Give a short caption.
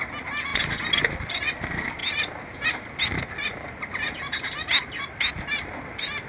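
Small caged finches calling.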